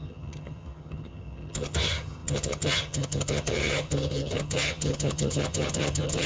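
Electric drill driving a screw into a stripped hole in softwood packed with cut paper-clip pieces. It starts about one and a half seconds in and runs in short uneven spurts, with dense clicking and scraping as the screw bites.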